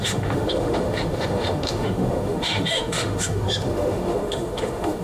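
Male lutino budgerigar mimicking human laughter: runs of short, rapid "ha-ha-ha" notes in about three bursts.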